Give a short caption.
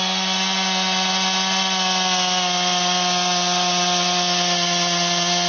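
Stihl MS 170 two-stroke chainsaw running at full throttle as it cuts through a log.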